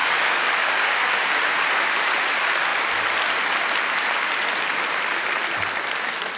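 Theatre audience applauding, a steady burst of clapping that eases off near the end.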